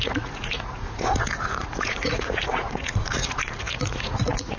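A small dog chewing and licking soft dumplings fed from chopsticks, close up: a run of irregular wet smacks and mouth clicks.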